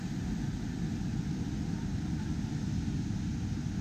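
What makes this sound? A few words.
ambient noise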